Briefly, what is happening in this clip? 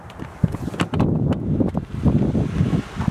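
A car door being worked at by hand.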